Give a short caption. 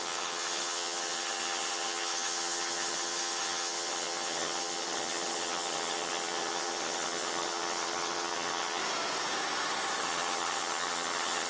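A boat's engine running steadily under way, mixed with water rushing and breaking along the hull.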